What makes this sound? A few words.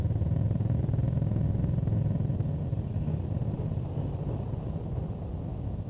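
engine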